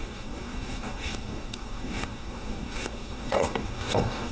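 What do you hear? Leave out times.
Pencil and metal combination square scraping and ticking on a solid-wood board while a line is marked.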